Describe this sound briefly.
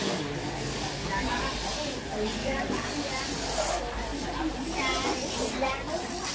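A steady hiss from bánh xèo batter sizzling in many pans over gas burners, under background chatter.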